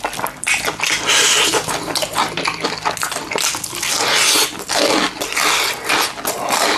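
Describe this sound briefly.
A person biting and chewing crispy fried chicken, the fried crust crunching and crackling in a steady run of crisp bites.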